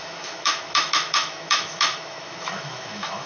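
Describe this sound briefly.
Battery-powered cat toy's wand mechanism clicking sharply.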